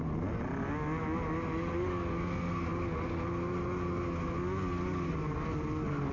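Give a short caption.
Two-stroke 850 engine of a 2021 Polaris Switchback Assault snowmobile running under throttle while riding, its pitch rising and falling as the throttle changes.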